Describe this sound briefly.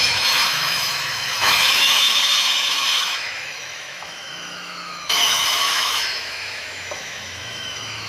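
Hand-held electric circular saw with an edge guide ripping along hardwood timber in several passes.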